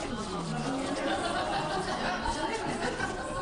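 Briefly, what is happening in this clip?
Chewing and mouth sounds from people eating smoked mussels close to clip-on microphones, with faint murmured voices.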